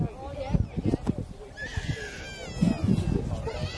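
Breeze buffeting the microphone in uneven low rumbles, with voices around and a high, wavering cry about two seconds in.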